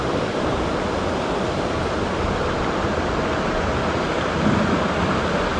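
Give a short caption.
Steady rushing noise of wind on the microphone mixed with water being churned by a pond aerator.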